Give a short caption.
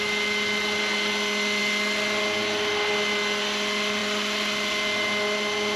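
Roban 600-size Hughes MD500 scale RC helicopter running at its highest head speed, 1600 RPM, lifting off into a low hover: a steady whine with several fixed pitches over the rotor's wash.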